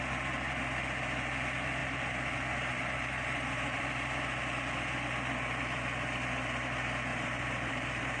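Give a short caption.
Baroness LM320AF ride-on front-deck mower's 20 hp engine running steadily while mowing tall grass.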